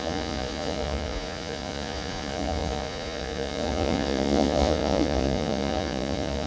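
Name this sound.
freight train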